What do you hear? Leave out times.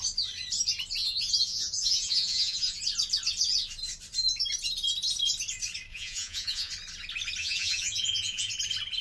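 European greenfinch singing in long, continuous phrases of rapid twittering and trills.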